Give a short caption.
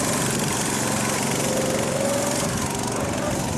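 Youth slalom kart's small engine running and revving, its pitch rising and falling repeatedly as the throttle opens and closes through the cone course.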